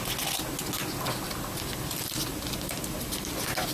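Paper being folded and pressed by hand around a tube: faint crinkling with scattered soft ticks.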